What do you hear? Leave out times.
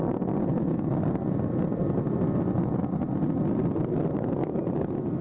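Space shuttle launch roar during ascent: a steady deep rumble with a fine crackle, unbroken throughout.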